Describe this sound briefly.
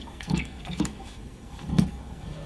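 Wet pickles being pulled from a glass jar of brine and set down on paper: soft wet taps and drips.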